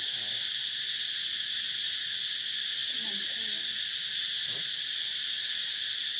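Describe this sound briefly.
Steady chorus of insects, a high, even buzzing that does not change. A few faint, brief lower calls come through it now and then.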